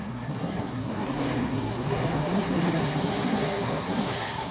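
HO scale model train, a streamlined PRR K-4 steam locomotive hauling P70 passenger cars, running along the layout track with a steady rumbling rattle of wheels on rail. It grows louder over the first couple of seconds as the train comes close and stays loud.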